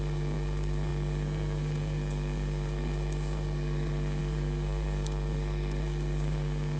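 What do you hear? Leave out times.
Steady, loud electrical mains hum, a low buzzing drone that does not change, picked up on the nest camera's audio line, with faint crackles of static above it.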